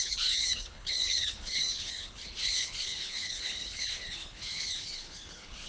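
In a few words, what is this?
parrot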